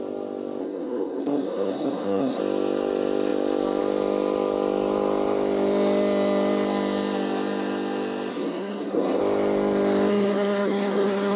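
Gas push lawn mower's small engine running at a steady pitch, growing louder as the mower comes toward the microphone, with a sudden step up in loudness about eight and a half seconds in.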